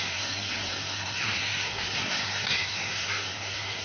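Steady sizzle of breaded chicken frying in hot oil in a pan, over a low steady hum. Just past the middle, one sharp click of a knife against the wooden cutting board.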